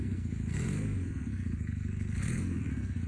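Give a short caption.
Custom motorcycle engine running.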